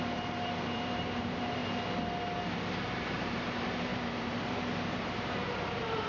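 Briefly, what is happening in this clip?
Mud Hog 10 cu ft paddle mixer running steadily while tipped to discharge epoxy polymer concrete.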